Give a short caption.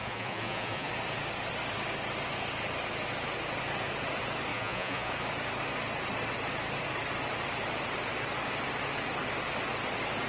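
Small generator engine running steadily, powering an electric eel-fishing rig.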